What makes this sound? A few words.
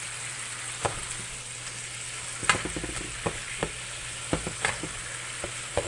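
boiling water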